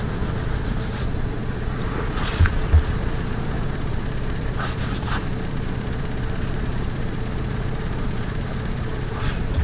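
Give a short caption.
White colored pencil scratching across toned drawing paper in scattered short strokes.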